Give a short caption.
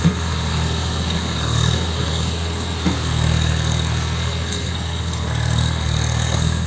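Eicher 5660 tractor's diesel engine running steadily while pulling a fully loaded sugarcane trolley.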